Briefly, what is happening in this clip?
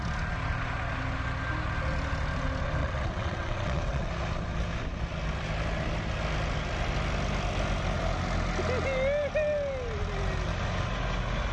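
Two diesel tractor engines running hard together as one tractor tows the other, stuck in soft sand, out on a rope; the engine notes rise and fall a little with the throttle.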